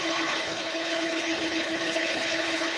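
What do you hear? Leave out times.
A Boeing 777's Pratt & Whitney PW4000-series turbofans run as the airliner rolls past. A steady, humming mid-pitched drone ('vōn') sits under a faint metallic whine.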